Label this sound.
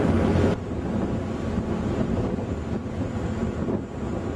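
boat engine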